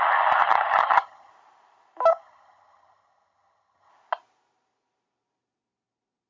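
VO1GT analog FM repeater heard through a handheld transceiver's speaker: a loud, harsh, crackling noise with no speech cuts off suddenly about half a second in. A short beep comes about one and a half seconds in, and another short blip about four seconds in, after which the receiver goes silent.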